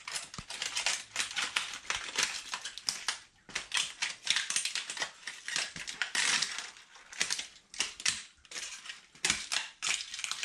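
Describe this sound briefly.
La Sportiva hiking boots stomping on a plastic radio, its broken housing cracking and crunching and small plastic pieces rattling under the soles.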